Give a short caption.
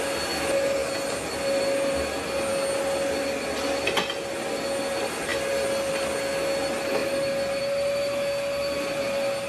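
Vacmaster upright vacuum cleaner running steadily on carpet: a constant motor whine at one pitch over the rush of suction.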